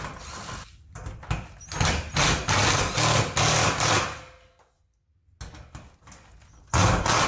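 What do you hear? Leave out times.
A few hammer taps on steel.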